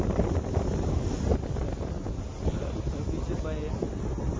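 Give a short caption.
Speedboat outboard motor running under tow load, with wind buffeting the microphone and the wake rushing.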